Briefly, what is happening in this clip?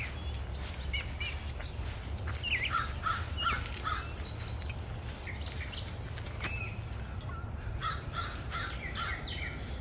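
Several birds calling and chirping.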